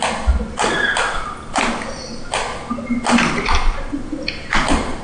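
Sharp, irregularly spaced clicks from a computer mouse and keyboard, about eight over five seconds.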